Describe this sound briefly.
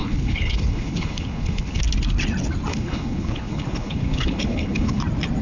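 Knife clicking and scraping against a plastic cutting board while filleting a porgy.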